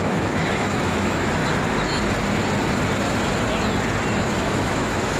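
Steady outdoor background noise: a low, even hum of distant road traffic.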